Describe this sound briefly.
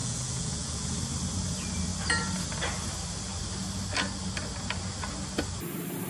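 A handful of light metallic clicks and clinks from pliers and a metal hydraulic swivel fitting being worked into place on a Case 580B backhoe's boom cylinder.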